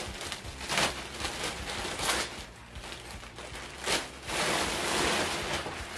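Thin plastic delivery bag rustling and crinkling as it is handled and shaken out, in irregular crackles with a longer stretch of rustling about four seconds in.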